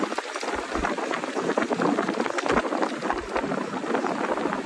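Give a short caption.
Steady crackling rush of air and road noise heard through the open window of a moving vehicle, with many small clicks and crackles.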